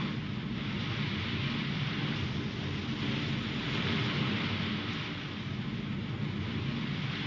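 Steady rush of wind and sea at a ship's side over a low, uneven rumble. Just before the end a series of stepped pitched tones begins.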